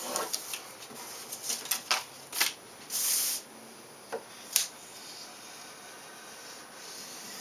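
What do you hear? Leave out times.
Craft knife scoring and slicing through contact paper and its backing sheet, with the paper rustling and sliding on the bench in short irregular bursts.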